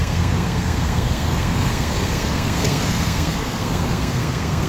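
Steady road noise inside a moving car: a low engine and tyre rumble with tyre hiss from wet pavement.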